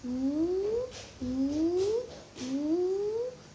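A voice making repeated rising 'ooh' whoops, each sliding up in pitch for under a second, about three times, with faint clicks in between.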